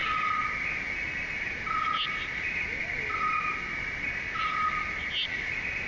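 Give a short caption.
Nature ambience.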